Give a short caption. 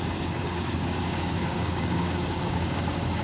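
Kubota DC-105X combine harvester running steadily as it cuts and threshes rice: a constant diesel engine hum under a dense mechanical whirr.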